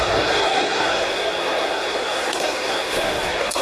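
Ballpark ambience on a TV broadcast: a steady hiss of stadium noise, with a low whoosh as a replay-wipe graphic passes at the start. A sharp click comes about two and a half seconds in and a fainter one near the end.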